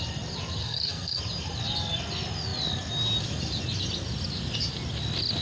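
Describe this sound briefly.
Outdoor ambience of small birds chirping in short high calls and whistles, over a steady high insect drone and a low rumble.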